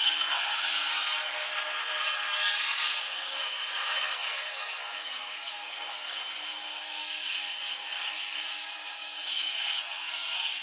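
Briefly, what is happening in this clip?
Radio-controlled model helicopter running, its motor and rotor giving a steady high-pitched whine.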